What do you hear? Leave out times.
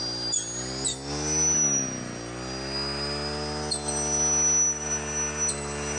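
Gas brush cutter running at high throttle while cutting tall weeds. Its engine note sags and recovers several times under load, with sharp ticks of stems striking the cutting head.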